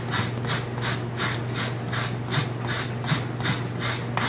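Parmigiano cheese grated on a long handheld rasp grater: faint, even scraping strokes, about three a second. A low steady hum runs underneath.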